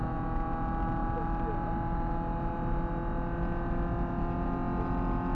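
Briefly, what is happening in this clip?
Car engine heard from inside the cabin at full throttle.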